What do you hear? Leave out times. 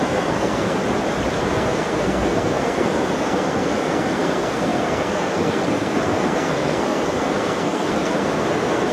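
Waterfall plunging into a pool: a steady, even rush of falling water.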